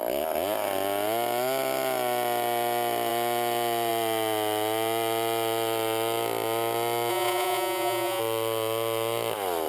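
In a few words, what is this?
chainsaw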